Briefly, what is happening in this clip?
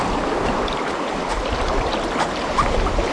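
Shallow sea water lapping and sloshing around legs wading in it, with small splashes and ticks throughout.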